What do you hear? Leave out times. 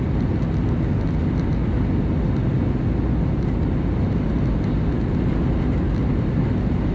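Steady cabin noise of an airliner in flight: jet engines and rushing air heard from inside the passenger cabin, a deep even rumble with a fainter hiss above it.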